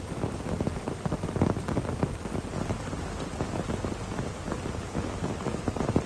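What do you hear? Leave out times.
Heavy downpour: steady rain with dense patter of drops hitting surfaces.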